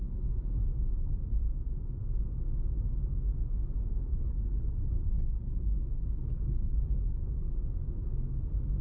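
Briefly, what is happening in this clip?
Steady low rumble of a car driving along a city street, road and engine noise heard from inside the car, with scattered light clicks.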